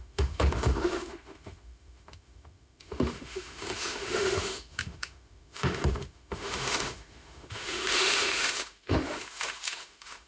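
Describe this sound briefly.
Ration packaging being handled: plastic and foil food packets crinkling and rustling in irregular bursts, with a few sharp knocks as tins and packets are moved on a table.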